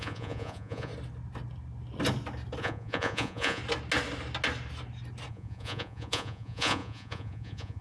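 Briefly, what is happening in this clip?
Hand tools clicking and clinking against metal as a radiator mounting bolt is worked loose, in irregular runs of sharp clicks over a steady low hum.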